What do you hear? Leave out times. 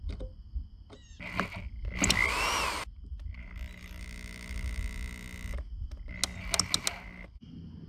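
Power drill driving long screws into a wooden mailbox post.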